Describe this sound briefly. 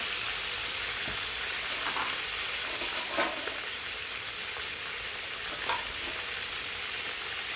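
Steady hiss of an open wood fire burning under an aluminium cooking pot, with a few sharp knocks.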